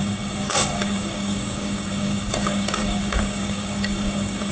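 A sharp plastic click as the battery cover of a Sanwa CD800a multimeter is pressed shut, followed by a few faint ticks of the plastic case being handled.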